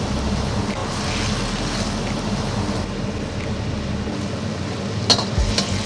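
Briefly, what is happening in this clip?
Eggplant frying in hot oil in a wok: a steady sizzle.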